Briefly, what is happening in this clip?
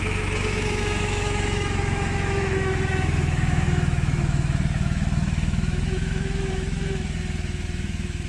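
A Lombardini single-cylinder diesel engine on a two-wheel tractor runs steadily under load, pulling a trailer up a muddy slope.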